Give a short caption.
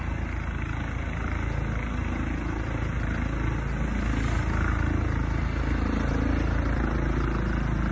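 Air-ambulance helicopter coming in to land, with a steady, loud rotor and engine noise.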